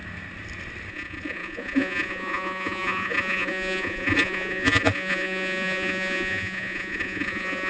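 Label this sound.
dirt bike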